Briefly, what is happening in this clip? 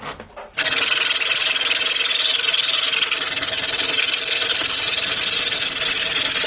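Hand saw cutting screen-frame stock in a miter box: a long spell of steady sawing.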